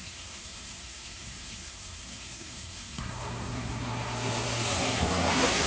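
Rain falling on wet ground and standing puddles, an even hiss that steps up about three seconds in, when a low rumble comes in under it and the rain grows louder toward the end.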